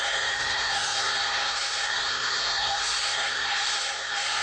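Electric hair clippers buzzing steadily as they cut short hair, the hiss above the hum swelling and easing about once a second.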